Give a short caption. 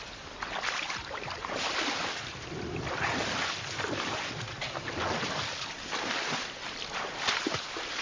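Water sloshing and splashing around a person wading through a shallow stream, in uneven surges.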